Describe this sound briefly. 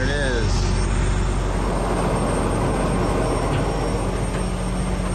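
Heavy diesel engine idling steadily.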